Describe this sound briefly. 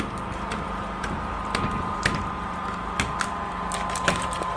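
Blade scraper scraping wet window glass during cleaning, irregular scratchy clicks and scrapes. A steady hum with a thin high tone runs underneath.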